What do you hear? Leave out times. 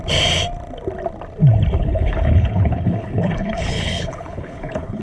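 Scuba diver's regulator breathing underwater.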